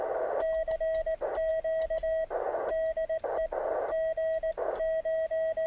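Morse code (CW) on 40 m from a 3-watt Mountain Topper QRP transceiver: a single steady beep keyed on and off in dots and dashes, with short bursts of receiver hiss in the longer gaps.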